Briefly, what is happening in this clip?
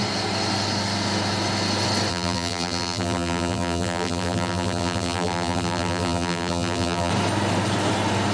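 Pillar drill running, its twist drill cutting a hole through soft free-machining steel with a steady motor hum.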